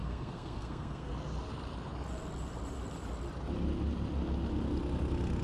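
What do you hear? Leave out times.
Steady rush of a small spring creek tumbling over a riffle and little cascade, with a low rumble underneath.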